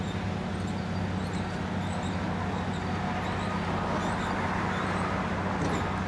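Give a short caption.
Heavy diesel excavators running steadily while one tears at reinforced concrete, with scattered small cracks and clatters of falling debris.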